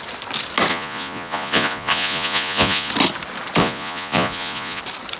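Ice axe picks and crampon points striking waterfall ice in a series of sharp strikes, roughly two a second. The ice is slightly melted and soft, like sherbet, so the tools bite in easily.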